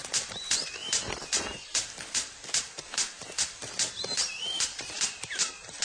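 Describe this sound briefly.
Male superb bird-of-paradise in courtship display: a few rustling swishes.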